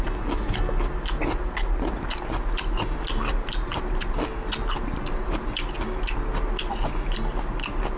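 Close-miked chewing of crunchy pickled daikon radish: a fast, irregular run of sharp crunches, several a second.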